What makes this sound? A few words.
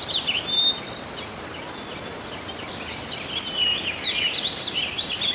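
stream and birds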